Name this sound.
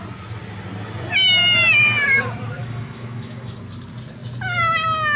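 cat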